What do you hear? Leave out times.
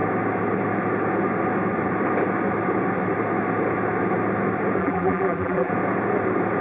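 Cabin noise inside a Boeing 767-400ER taxiing with its turbofan engines running, a steady hum with several held tones over it.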